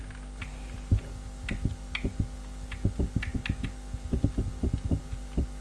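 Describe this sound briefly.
Irregular soft clicks and taps from a computer mouse being handled on a desk, over a steady low electrical hum.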